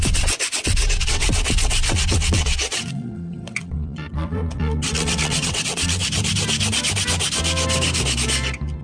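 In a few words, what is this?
sanding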